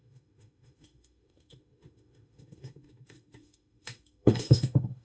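Metal air-rifle parts and tools handled on a workbench during reassembly: scattered light clicks and scrapes, a sharp click about three and a half seconds in, then a loud clatter of several quick knocks near the end.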